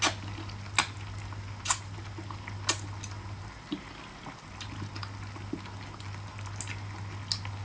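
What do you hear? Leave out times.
Eating mud snails: a metal spoon scrapes and clinks on the dish.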